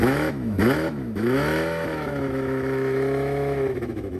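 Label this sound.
motorcycle engine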